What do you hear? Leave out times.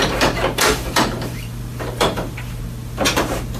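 Several sharp clacks and knocks.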